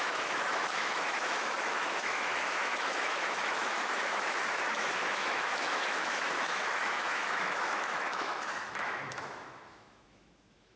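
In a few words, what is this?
audience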